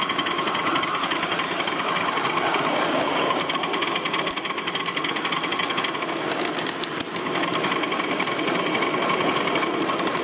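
Metre Maid miniature steam locomotive running along the track, its exhaust beats and running gear keeping up a fast, even rhythm, with wheels on the rails. There is a brief dip and a click about seven seconds in.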